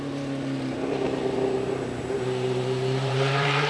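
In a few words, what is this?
motorcycle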